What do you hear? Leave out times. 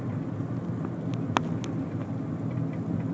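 Steady low road noise of a car driving along a country road, with a handful of short, sharp clicks or knocks scattered through it.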